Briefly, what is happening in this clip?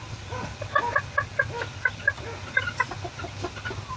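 Vietnamese bantam chickens clucking softly.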